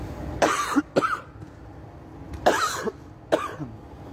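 A person coughing: two pairs of short, loud coughs, about two seconds apart.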